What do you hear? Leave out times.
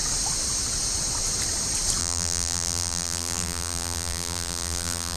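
Rainforest creek ambience: a steady high-pitched insect drone over trickling water.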